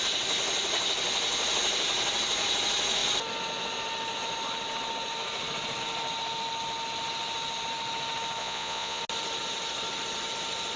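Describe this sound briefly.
Helicopter turbine engine starting up.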